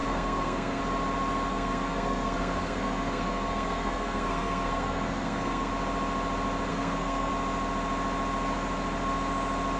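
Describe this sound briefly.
Large industrial machinery running with a steady hum and a high whine.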